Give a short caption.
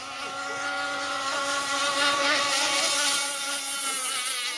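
Radio-controlled racing boat running at full speed with a continuous high engine note. The note grows louder and rises in pitch.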